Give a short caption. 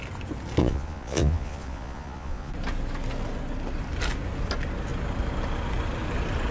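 Lada Niva's 1.7-litre four-cylinder petrol engine idling steadily.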